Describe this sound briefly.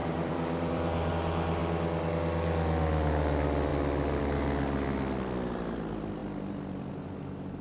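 Paramotor engine and propeller running in flight, with a rush of air.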